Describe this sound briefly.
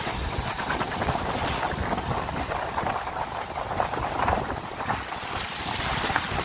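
Wind buffeting the microphone, with a low rumble, over the hiss of small waves breaking and washing up the sand.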